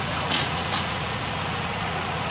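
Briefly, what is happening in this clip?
A large truck engine idling steadily in the background as a low hum.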